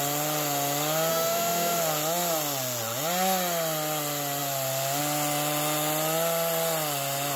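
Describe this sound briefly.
Stihl MS 231 two-stroke chainsaw ripping a log lengthwise along the grain. It runs at high speed under load, and its pitch dips and recovers again and again as the chain bogs in the cut.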